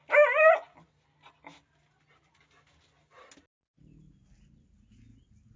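Dog giving a short whine whose pitch warbles up and down, just after the start. A few faint clicks follow, and a faint low hum comes in about four seconds in.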